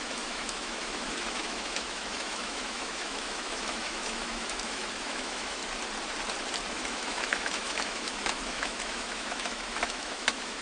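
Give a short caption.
Steady rain falling.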